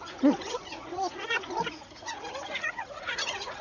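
Fast-forwarded recording: a man's voice and mouth sounds sped up into high, garbled, chipmunk-like chatter.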